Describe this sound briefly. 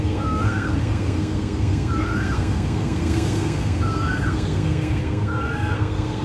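Steady low rumble of a diesel locomotive idling in the distance.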